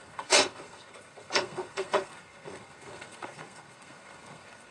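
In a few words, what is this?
window frame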